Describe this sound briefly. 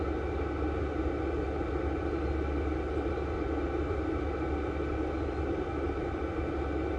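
VEVOR 8 kW 12 V diesel air heater running steadily, its blower giving a constant whir with several held tones that sounds just like air blowing, nice and quiet.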